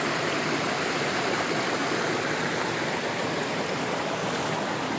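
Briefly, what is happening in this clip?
Mountain stream rushing over and between mossy boulders in small cascades.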